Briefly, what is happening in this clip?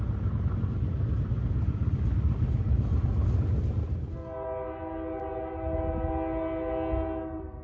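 Freight train passing.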